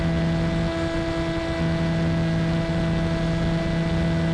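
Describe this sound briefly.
Electric motor and propeller of an FPV drone running at steady throttle, heard through its onboard camera: an even, loud whine with a steady pitch.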